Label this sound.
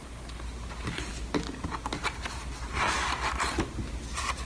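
book pages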